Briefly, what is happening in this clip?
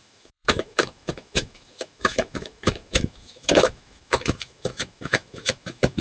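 Tarot cards being shuffled by hand.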